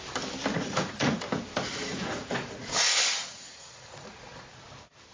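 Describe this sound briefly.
Nuova Simonelli Oscar espresso machine after a shot: scattered light clicks and knocks.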